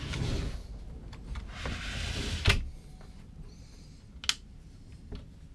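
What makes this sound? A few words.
sliding door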